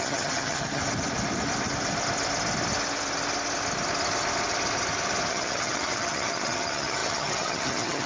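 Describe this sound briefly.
Truck engine running steadily as the rig hauls a heavy sailboat on its trailer.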